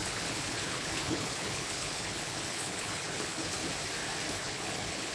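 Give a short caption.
Steady rain falling during a thunderstorm, with a few sharper drip ticks standing out, easing slightly.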